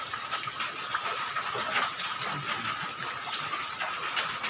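Steady background hiss with a faint high steady tone, and scattered light clicks and taps of fingers handling a smartphone fitted with a clip-on zoom lens.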